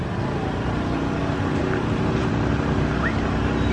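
Diesel locomotive's engine running as it approaches slowly, a steady drone that grows a little louder from about a second in.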